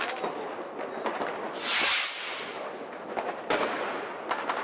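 Aerial fireworks going off: several sharp bangs and pops over steady crackling, with a louder hissing burst about two seconds in.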